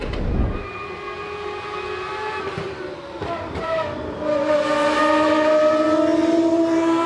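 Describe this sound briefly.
A late-1990s McLaren-Mercedes Formula 1 car's V10 engine at high revs, its pitch climbing through each gear and dropping sharply at the upshifts.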